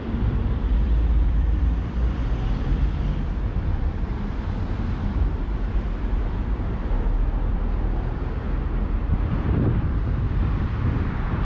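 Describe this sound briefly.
City road traffic.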